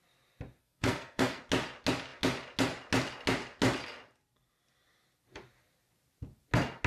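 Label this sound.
mallet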